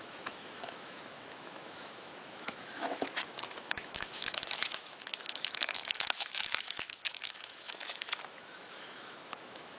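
Crinkling and tearing of a trading-card pack wrapper being opened and handled, a dense run of sharp crackles from about two and a half seconds in to about eight and a half, starting again near the end.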